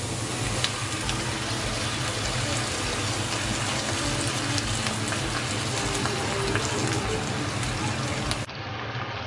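Bell peppers, onion and pineapple chunks sizzling steadily in hot oil in a wok, with small scattered crackles; sweet and sour sauce is poured in partway through and sizzles as it hits the pan. Near the end the sizzle drops a little and sounds duller.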